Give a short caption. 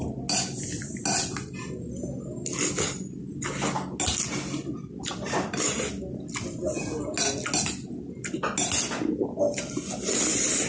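Metal spoon and fork clinking against a ceramic bowl while eating rice.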